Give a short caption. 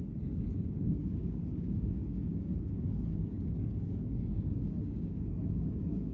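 Steady low rumble of an airliner cabin as the jet speeds along the runway: engine noise and the wheels on the tarmac, heard from inside through the fuselage.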